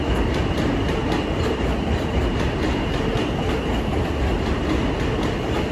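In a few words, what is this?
subway train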